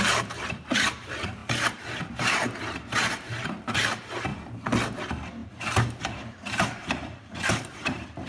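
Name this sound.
hand plane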